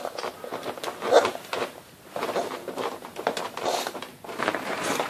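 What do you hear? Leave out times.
A litter of four-week-old Great Dane puppies scuffling and play-fighting, with whimpers and sharp clicking and scrabbling throughout.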